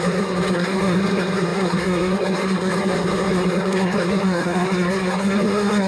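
Quadcopter's electric motors and propellers running with a steady, multi-toned hum, the pitch wavering upward briefly near the end.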